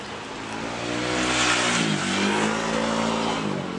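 Airbus A350 airliner's jet engines rushing during its landing roll, swelling to a peak about one and a half to two and a half seconds in. A pitched engine hum rises and falls in pitch alongside.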